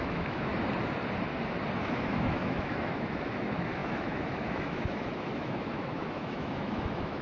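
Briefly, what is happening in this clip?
Fast-flowing river rushing over rapids, a steady, even wash of water noise.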